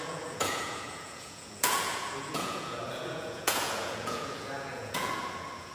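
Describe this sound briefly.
Badminton rally.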